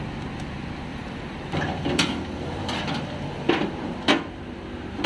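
Four sharp clacks and knocks, from the door-handle parts being worked into place inside a car's steel door shell, over a steady low hum.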